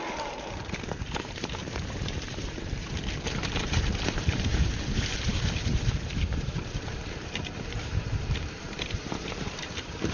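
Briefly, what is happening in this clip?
Mountain bike descending a dirt forest singletrack: tyres rolling and crunching over earth and dry leaves under a low rumble, with the bike rattling and clicking over bumps and a few sharper knocks.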